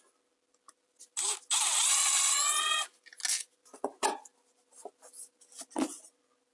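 Hand work on the clutch-cover bolts of a Suzuki TS185 engine: a scraping, tearing noise lasting about a second and a half, then several short, sharp clicks and taps of small metal parts.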